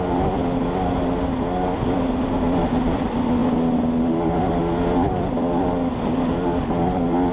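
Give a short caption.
Husaberg enduro motorcycle engine under hard riding, heard from a helmet camera, with wind rush on the microphone.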